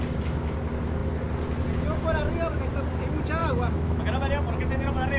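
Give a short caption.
A ferry's engine runs with a steady low drone while the boat crosses choppy water. Wind buffets the microphone and waves wash along the hull.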